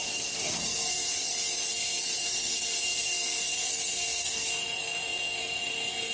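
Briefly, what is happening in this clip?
Osaka Metro Tanimachi Line subway train running.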